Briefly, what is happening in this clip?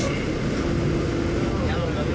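Inside a NABI 40-foot transit bus under way: its engine running with road rumble, the engine note rising and falling as the bus drives.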